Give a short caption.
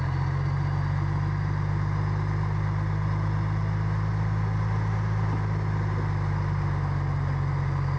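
Heavy construction machine's diesel engine running steadily under throttle, with a faint high whine over it.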